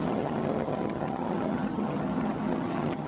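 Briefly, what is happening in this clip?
BMW 128i race car's straight-six engine heard from inside the cockpit.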